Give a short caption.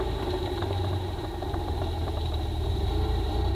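Suzuki Ozark ATV's single-cylinder four-stroke engine running as the quad is ridden over a muddy track, its level rising and falling with the throttle.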